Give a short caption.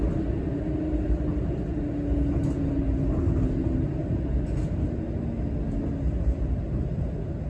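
Interior running noise of a TTC Flexity Outlook streetcar travelling along its track: a steady low rumble with faint clicks.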